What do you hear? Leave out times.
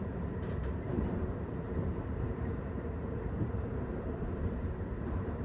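Kawasaki R-62 subway train running through a tunnel, heard from inside at the front window.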